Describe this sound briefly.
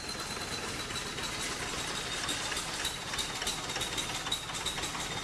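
Shangchai 50 kW diesel generator set's engine starting up and running steadily.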